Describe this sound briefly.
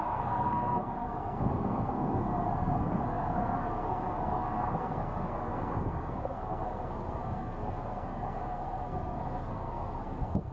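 Road traffic passing.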